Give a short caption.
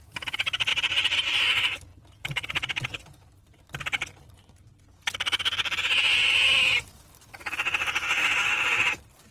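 Raccoon calling.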